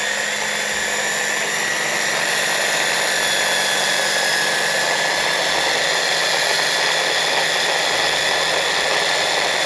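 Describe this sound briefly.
Electric hand blender motor driving a chopper bowl attachment, switched on and running at a steady speed, a dense whir with a steady high whine, as it blends rocket, pine nuts, Parmesan and olive oil into pesto.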